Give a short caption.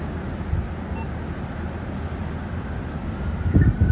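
River rapids rushing steadily as the current breaks into a standing wave of whitewater over a rock.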